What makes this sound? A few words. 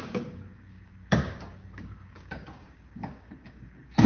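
impact wrench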